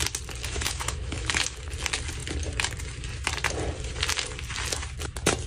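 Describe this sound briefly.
Hands crushing blocks of dyed gym chalk into powder: dense, continuous crunching and crumbling, with a few sharper cracks as pieces break.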